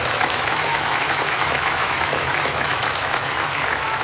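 Crowd applauding, many people clapping at a steady level.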